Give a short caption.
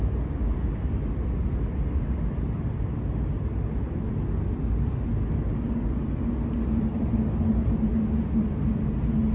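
Steady city street noise with a low rumble, beside a stationary CAF Urbos 3 tram.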